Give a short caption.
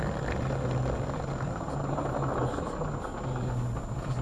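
Automatic car wash spraying water and foam over a car's windshield, heard from inside the car as a steady rushing wash with a low mechanical hum that comes and goes.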